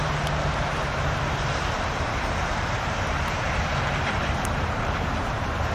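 Steady rumble and hiss of distant vehicles on a wet day, with a low hum that fades out about two seconds in.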